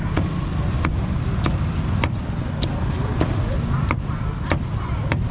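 Cleaver chopping roast pork on a chopping board in a steady rhythm, about three chops every two seconds, over a low traffic rumble.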